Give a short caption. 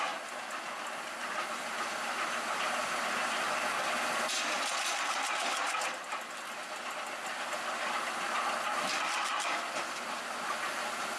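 Tractor PTO-driven drum wood chipper chipping branches.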